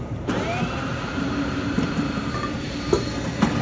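Cordless drill driver spinning up and running steadily for about three seconds, backing out a screw from the sheet-metal top plate, then stopping. There are two sharp clicks near the end.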